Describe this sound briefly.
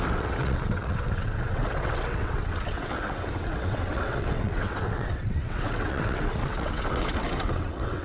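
Wind rushing over a bike-mounted action camera's microphone together with knobbly mountain bike tyres rolling fast over packed dirt and loose gravel, the bike rattling and clattering over bumps.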